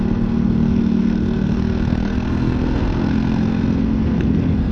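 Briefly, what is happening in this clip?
Briggs & Stratton LO206 single-cylinder four-stroke kart engine recorded on board at close range.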